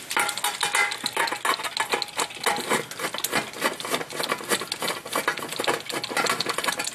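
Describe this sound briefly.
A screwdriver backing out the screws of an electric water heater's lower access cover.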